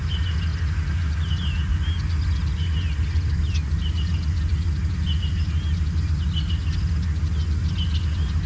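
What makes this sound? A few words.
birds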